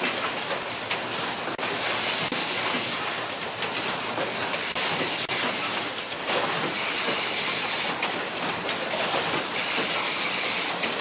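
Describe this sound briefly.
Automatic syringe production machinery running.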